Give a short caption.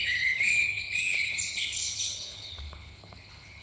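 Songbirds singing in repeated phrases of quick chirps and trills, with short pauses between phrases.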